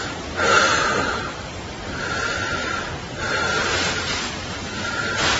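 A man taking slow, deep breaths in and out, a series of long breathy swells about a second each.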